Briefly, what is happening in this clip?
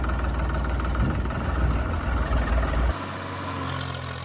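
Engine sound, loud and steady with a deep rumble.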